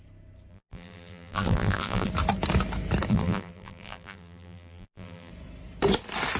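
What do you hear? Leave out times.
A car tyre rolling over and crushing objects in three separate bursts of crackling and crunching.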